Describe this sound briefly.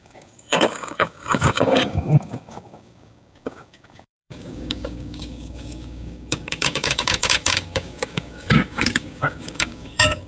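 A plastic coffee creamer bottle and a tumbler being handled, clicking and clattering. Scattered taps come first.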